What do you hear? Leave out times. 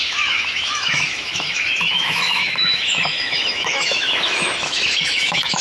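A chorus of many songbirds singing at once: overlapping high chirps and trills, with a few short clicks in between.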